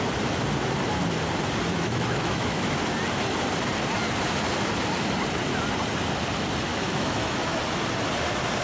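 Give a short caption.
Steady rush of surf breaking and washing up a beach.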